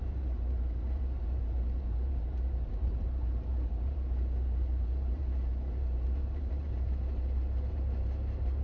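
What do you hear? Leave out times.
Trabant 601 on the move, heard from inside the cabin: the two-cylinder two-stroke engine's steady low drone with road noise. Somewhere in it is a rattle the owner cannot place and wonders is a wheel bearing.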